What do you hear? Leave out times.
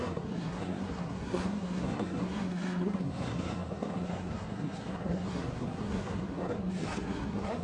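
Wind buffeting the microphone and water rushing past the hull of a sailboat under way.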